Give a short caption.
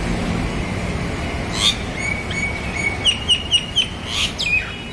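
A myna calling over a steady low traffic rumble.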